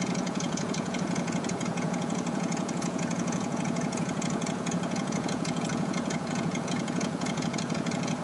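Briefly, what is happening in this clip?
Car engine idling with low road noise, heard from inside the car while it waits at a red light.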